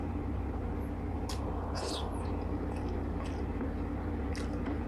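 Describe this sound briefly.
A person chewing a mouthful of steamed tilapia and rice, with scattered short wet mouth clicks and smacks.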